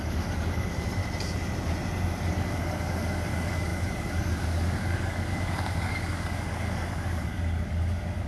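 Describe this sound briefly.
Off-road vehicle engines idling steadily with a low hum.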